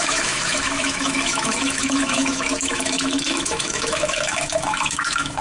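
Rushing, gurgling water with a steady low hum, dying away and fading out at the end.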